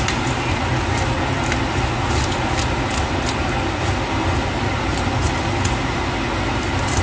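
A spoon scraping the scales off a whole fish on a plastic cutting board: short, irregular, high-pitched scratchy clicks as the scales flick off, over a steady low hum.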